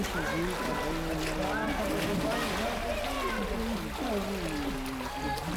Lousã, Portugal, Piscina Municipal, Swimming pool ambient
swimming_pool. water, people talking, kids, people swimming, birds
21 June 2011, ~18:00